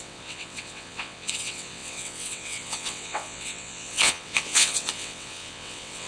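Light rustling and small clicks of the packaging as a new iPhone is lifted out of its box and its wrapping handled. Two sharper clicks about half a second apart, a little past the middle, are the loudest sounds.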